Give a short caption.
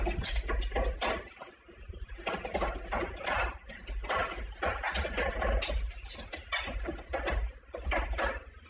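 Black Labrador eating from a plastic slow-feeder bowl: its snout works among the spikes, making irregular clicks and rattles.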